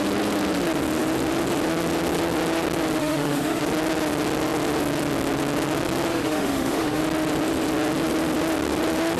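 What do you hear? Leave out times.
HobbyKing F550 hexacopter's brushless motors and propellers buzzing in flight, a steady hum that wavers slightly in pitch as the throttle changes, over a haze of wind noise.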